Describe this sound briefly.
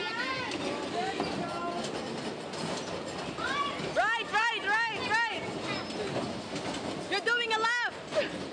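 Bumper cars running around a rink, a steady rumbling clatter of the cars' motors and rubber bumpers on the floor.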